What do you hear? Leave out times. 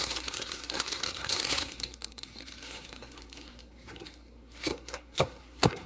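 Kitchen knife chopping vegetables on a cutting board.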